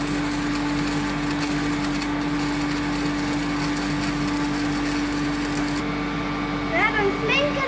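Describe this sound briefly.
Stick (MMA) arc welding with a 3.2 mm electrode on steel.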